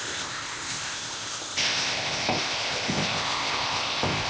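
Chicken pieces in a thick masala sizzling in a non-stick pan while being stirred with a wooden spatula, dry-cooked in their own juices until the oil has separated. The sizzle gets louder about two seconds in.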